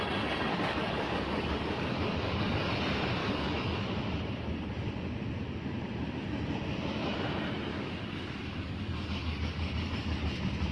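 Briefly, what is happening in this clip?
A freight train's cars rolling past close by: the steady rumble and rattle of steel wheels on the rails.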